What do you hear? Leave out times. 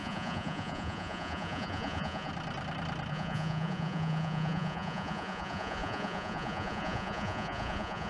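John Deere 5065E tractor's three-cylinder diesel engine running steadily while the 520M front loader is raised and lowered.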